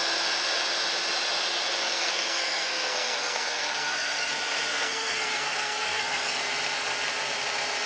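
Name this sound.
chainsaw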